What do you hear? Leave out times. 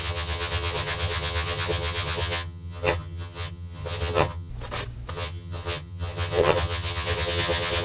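A dark cloth rubbing back and forth over a brown leather tassel loafer in steady buffing strokes, broken by several brief pauses.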